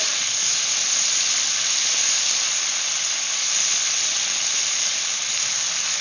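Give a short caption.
Turmeric- and salt-coated prawns sizzling steadily in hot mustard oil in a metal karahi, stirred with a steel spatula.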